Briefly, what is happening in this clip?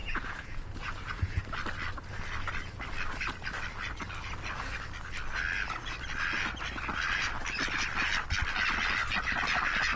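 A flock of mallard ducks quacking.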